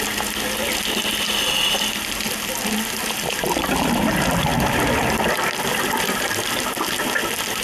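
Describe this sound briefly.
A scuba diver breathing through a regulator underwater.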